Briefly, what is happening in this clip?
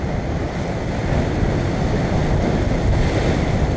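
Sea surf breaking on rocks in a steady wash, with wind buffeting the microphone.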